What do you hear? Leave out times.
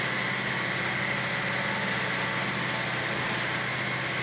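Kuhn Primor 3560 straw chopper running on a tractor's PTO, its rotor chopping a straw bale and blowing the straw out of the spout, together with the tractor engine running steadily. A steady high whine sits over a low drone.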